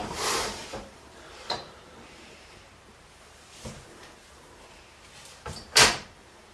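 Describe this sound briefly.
A metal T-square being handled on a plywood board.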